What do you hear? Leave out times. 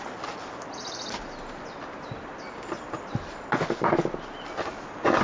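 Stones being handled and shifted.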